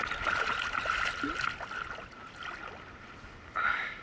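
Water splashing and sloshing against the side of a kayak as a hooked smooth-hound shark is brought alongside, with a few sharp clicks and knocks in the first couple of seconds and a short burst of louder splashing near the end.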